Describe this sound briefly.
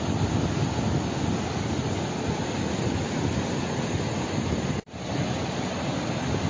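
River water pouring over a weir and churning below it.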